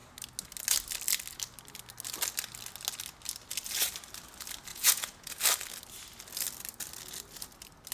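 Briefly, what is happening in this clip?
Foil wrappers of trading-card packs crinkling and tearing as packs are handled and ripped open.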